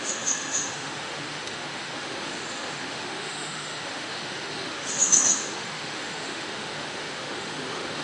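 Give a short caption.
Common kingfisher giving short, shrill, very high whistled calls in quick groups of three or four, several times.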